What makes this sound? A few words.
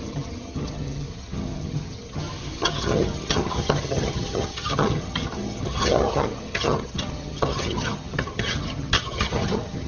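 frying food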